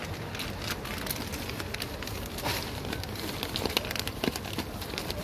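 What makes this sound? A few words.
plastic bag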